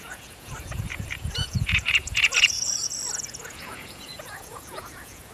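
A duck gives a short run of four or five loud quacks about one and a half seconds in. A small bird's high, fast trill overlaps and follows it.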